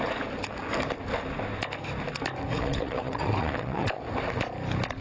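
Wind buffeting an onboard microphone and spray rushing off the hull of a racing catamaran sailing fast, with frequent sharp knocks from water hitting the hull.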